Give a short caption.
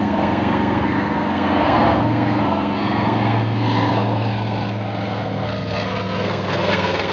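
The two Wright R-2600 radial engines of a B-25 Mitchell bomber droning as it makes a low flypast. The engine note drops in pitch as it passes.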